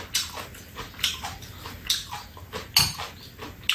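Metal spoons clinking and scraping against ceramic bowls during a meal: a scattering of short, sharp clinks about a second apart.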